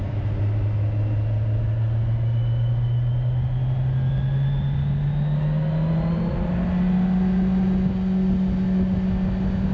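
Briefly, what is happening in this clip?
Kawasaki inline-four motorcycle engine under way, with steady noise underneath.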